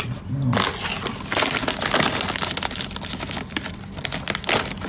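Foil potato-chip bag and its small foil card pack crinkling and crackling as they are handled, loudest about one and a half seconds in.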